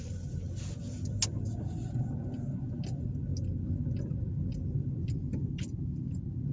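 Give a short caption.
Car driving at low speed.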